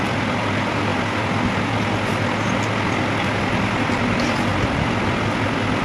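Steady background noise with a constant low hum, unchanging throughout, with no distinct sound standing out above it.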